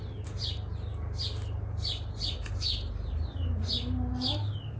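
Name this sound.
bird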